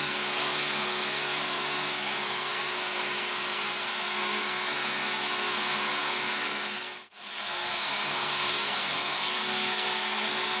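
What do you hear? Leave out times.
Work Sharp Ken Onion Edition electric belt sharpener running steadily with a constant motor whine, its abrasive belt grinding the spine and edges of a machete blade to round off the sharp corners.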